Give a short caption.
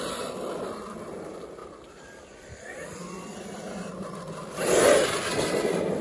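Arrma Outcast 8S brushless electric RC stunt truck driving on asphalt.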